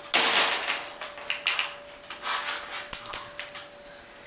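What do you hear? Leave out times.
Ice cube knocking and skidding on a tile floor as a puppy pushes it around, a few sharp knocks that tail off.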